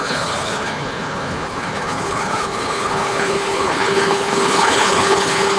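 Steam locomotive 34053, a rebuilt Bulleid Battle of Britain class Pacific, hissing steam steadily as it drifts slowly past without exhaust beats. The hiss grows louder as it approaches, and a steady humming tone cuts back in about one and a half seconds in.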